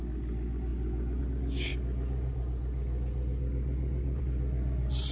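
Dodge Scat Pack's 6.4-litre HEMI V8 idling with a steady deep rumble just after start-up. Two short hisses sound over it, about two seconds in and again near the end.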